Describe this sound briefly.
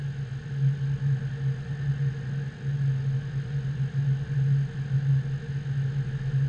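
Steady flight-deck noise of a Boeing 777-200 taxiing slowly to the gate with its engines at idle: a low, even drone with a faint high whine above it.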